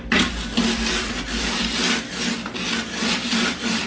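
Plastic rolling pin rolled back and forth over a zip-top plastic bag of María cookies on a table, crushing them into crumbs: a quick run of rough rubbing, crinkling strokes, with a sharper crunch about a third of a second in.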